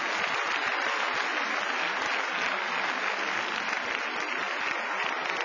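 Large arena crowd applauding steadily, a dense patter of many hands clapping.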